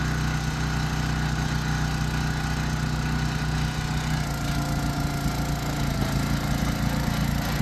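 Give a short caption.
Small gasoline engine of an Oregon hydraulic log splitter running steadily while the splitter is worked.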